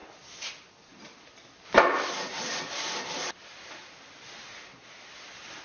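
Wood rubbing along a 2x4 guide rail: a knock about two seconds in, then a loud scraping rub that stops suddenly, with a fainter rub earlier.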